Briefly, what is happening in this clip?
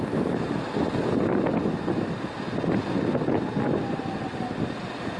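Outdoor street noise on a windy camera microphone.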